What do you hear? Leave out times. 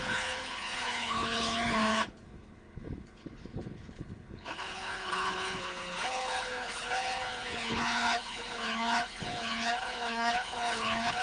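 Handheld power tool running against wooden hull planking, its motor whine wavering in pitch as it loads and unloads.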